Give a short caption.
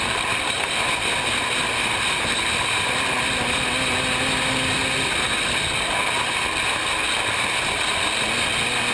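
500cc micro sprint car engine running at racing speed, heard from on board the car with a constant rush of noise.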